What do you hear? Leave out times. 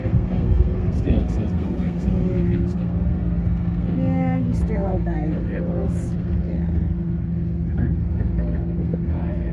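Motorboat and jet ski engines running on the lake, a steady drone whose pitch steps up and down now and then, with brief voices over it.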